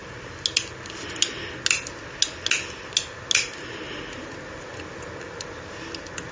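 Hard plastic clicks and snaps, about eight of them over some three seconds starting about half a second in, as the removable plastic shell of a Teenage Mutant Ninja Turtles action figure is pressed back onto its body.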